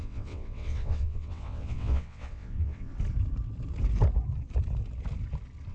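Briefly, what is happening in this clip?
Norco Range enduro mountain bike ridden fast down a rough dirt trail: tyres rumbling over dirt, rocks and roots, with frequent clicks, knocks and rattles from the bike, under a heavy rumble of wind on the microphone.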